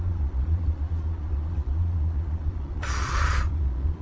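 A steady low hum with a short, breathy hiss lasting under a second about three seconds in.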